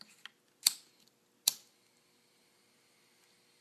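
A few faint clicks, then two sharp snaps about a second apart from small hand tools handled while trimming and melting the ends of paracord.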